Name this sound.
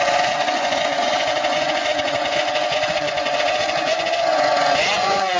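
motorcycle engine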